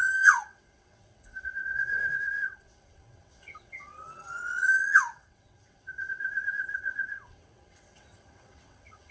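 Black-naped oriole calling with clear whistles. A rising whistle that snaps sharply downward at its end alternates with a level, quavering whistle, twice each. A third rising whistle begins right at the end.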